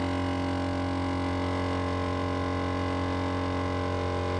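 All-Top dual-cylinder air compressor running under load, a loud, steady, even drone, pumping up a 35-inch tire from about 10 psi.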